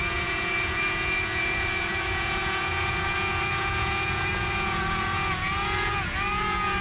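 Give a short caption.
DJI Mini quadcopter drone hovering, its propellers giving a steady whine that dips and wavers in pitch a few times as it adjusts.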